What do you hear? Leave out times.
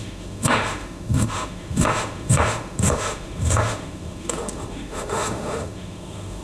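Kitchen knife chopping through peeled pineapple and knocking on the countertop. The sharp chops come irregularly, in runs of several.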